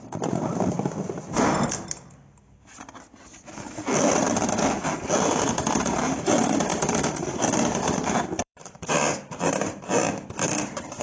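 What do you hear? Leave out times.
Slime being mixed and squished: a continuous run of rapid, irregular clicks and pops.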